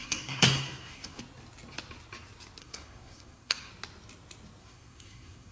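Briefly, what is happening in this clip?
Plastic fashion dolls being handled on their clear plastic stands: irregular clicks and taps of plastic on plastic, with hair and clothes rustling, in short flurries. A few dull knocks come in between.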